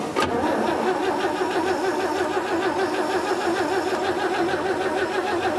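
1940s Chevrolet truck's gasoline straight-six being turned over by its starter, cranking with an even rhythm without catching. The ignition is giving no spark.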